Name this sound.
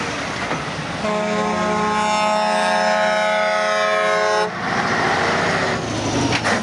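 air horn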